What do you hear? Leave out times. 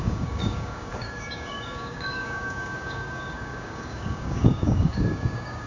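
Wind chimes ringing, with long overlapping tones struck now and then.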